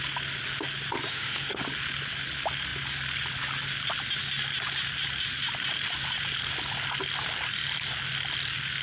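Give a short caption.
A dense chorus of frogs calling steadily from the flooded paddy.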